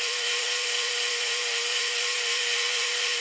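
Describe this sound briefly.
Metal lathe running under a slow facing cut on a steel rod held in a four-jaw chuck: a steady, even machine whine with one strong held tone.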